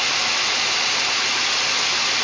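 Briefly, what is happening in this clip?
Sawmill band saw running steadily as it cuts lengthwise through a teak log.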